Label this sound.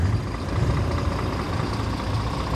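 truck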